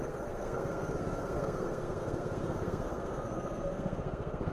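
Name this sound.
go-kart engine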